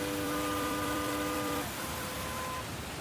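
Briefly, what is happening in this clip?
Steady rush of water from a mountain stream.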